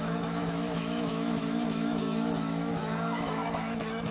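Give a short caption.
Honda Civic EF hatchback doing a burnout: its four-cylinder engine held at steady high revs while the spinning tyres squeal.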